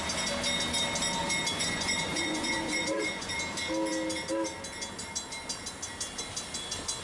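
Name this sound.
train whistle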